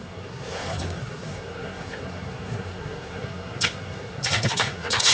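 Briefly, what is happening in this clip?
Kitchen work over a steady background hum.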